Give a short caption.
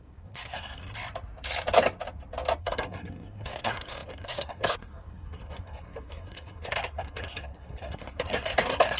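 Hand-tool work on the car's front end: a spanner and steel bolts clicking and clinking as the horn bracket and the rusty front support braces are unbolted.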